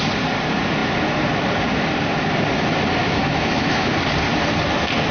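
Steady low rumble and hiss of background noise, with a couple of faint taps about three and a half and four and a half seconds in.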